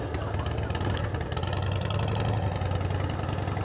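Motorcycle engine running steadily at low revs, with fast, even firing pulses.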